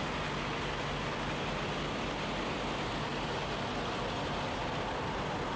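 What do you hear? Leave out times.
Parked diesel semi trucks idling: a steady low engine hum under broad noise.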